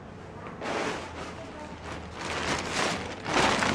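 Plastic packets crinkling and rustling as they are handled and rummaged through. The sound starts about a second in and is loudest near the end.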